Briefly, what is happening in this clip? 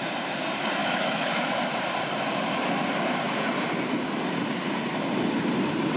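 Large surf breaking and washing up the beach.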